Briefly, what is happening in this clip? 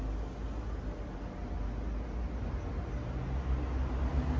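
Casablanca California Zephyr ceiling fan running.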